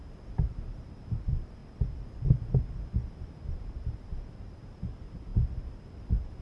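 Dull, irregular low thumps and knocks from a fishing kayak's hull, carried to the camera mounted on it, with a faint steady high whine throughout.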